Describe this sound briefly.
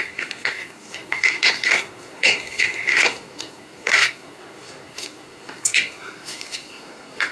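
Purple jelly slime being worked out of a soft clear plastic heart-shaped mould and squeezed by hand.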